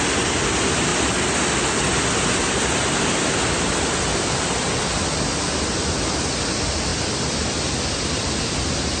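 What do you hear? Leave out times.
Water rushing steadily over a small rocky cascade in a stream.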